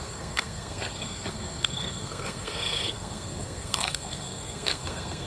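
Field insects chirping: a steady high drone with short buzzy trills now and then. Over it come a few sharp crisp crunches as raw green vegetable stems are bitten, the loudest about four seconds in.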